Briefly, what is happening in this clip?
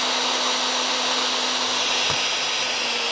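Hitachi plunge router with a high-speed steel wood router cutter milling a slot in 5 mm aluminium strip.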